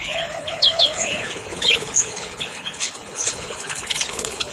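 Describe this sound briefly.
Budgerigars and cockatiels chirping and warbling, with wings flapping as the birds flutter on and off the feeding cup.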